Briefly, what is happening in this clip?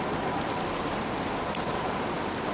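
Footsteps crunching in snow at an uneven pace, soft and irregular, over a steady faint hiss of wintry outdoor ambience.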